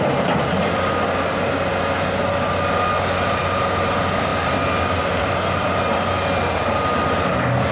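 Diesel engines of excavators and dump trucks running steadily across an earthworks site, with a steady high whine over the engine noise. A couple of knocks stand out, one about half a second in and a heavier thud near the end.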